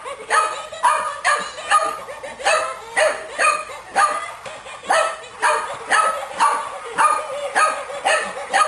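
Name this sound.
dog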